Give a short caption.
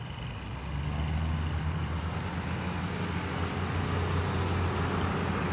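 Diesel locomotive engine running with a low drone as it draws a train of coaches through a rail yard.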